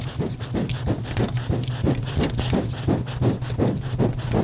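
Hands sweeping cut silicone scraps across a hardboard work board: a quick run of faint brushing and scraping strokes.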